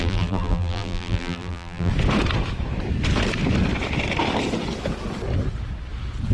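Wind buffeting the microphone as a mountain bike rides fast over a dirt trail, a loud uneven rumble with scattered knocks and rattles from the bike over bumps.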